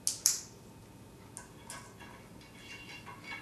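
Two sharp clicks as the small hinged plastic backpack quiver of a 1984 G.I. Joe Storm Shadow figure is snapped, then light ticking and clicking of hard plastic toy parts being handled, and a louder clatter near the end as they are put down on a glass tabletop.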